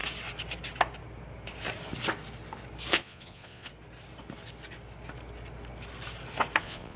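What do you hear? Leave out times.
Paper rustling and crackling as a paper instruction manual is handled and its pages flipped, faint, in several short spells with quieter pauses between them.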